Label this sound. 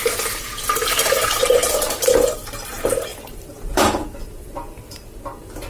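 pouring water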